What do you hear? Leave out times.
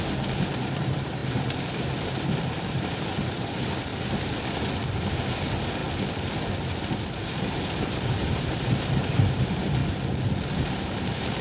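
Very heavy rain falling on a car's roof and windshield, heard from inside the cabin, as a steady wash of noise over the low hum of the car moving along a flooded road.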